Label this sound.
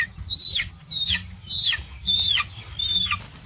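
chicken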